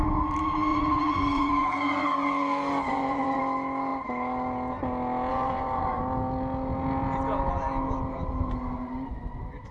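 Car engine running at a steady high pitch, its note dipping slightly about two and a half and three and a half seconds in and rising again about four and a half seconds in, over a rumble of road noise.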